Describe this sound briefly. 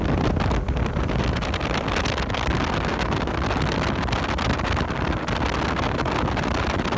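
Outboard-powered speedboats running at speed across the water.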